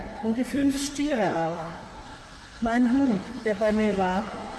Echos unter der Weltkuppel 09 GroßerHörsaal Echos unter der Weltkuppel
Hamburg, Germany, November 2009